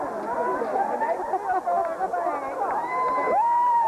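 Crowd of people talking and shouting over each other in celebration, several voices at once, with one long held whoop near the end.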